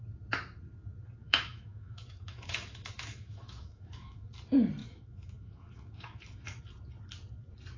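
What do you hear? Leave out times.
Close-up mouth sounds of eating: scattered wet smacks and chewing clicks while eating a turkey leg, with meat being torn from the bone by hand.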